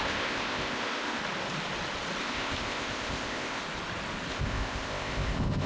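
River water flowing over rocks, a steady hiss, with wind buffeting the microphone in low gusts near the end.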